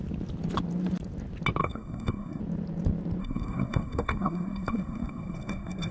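Kitchen utensils clinking and tapping: a spatula stirring food in a pot, then the food being tipped out of a pot onto a ceramic plate. There are a few sharp clinks, the loudest a little under two seconds in, over a steady low hum.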